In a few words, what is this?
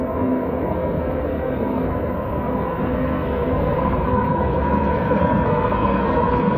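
freight train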